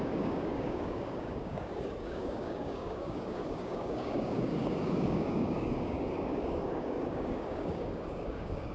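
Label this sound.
ocean waves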